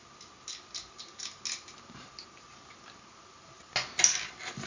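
Hobby knife scraping sprue nubs off a plastic model-kit part: about six quick, short scrapes in the first two seconds, then a few fainter ones. Near the end come louder knocks and clatter of things being handled on the cutting mat.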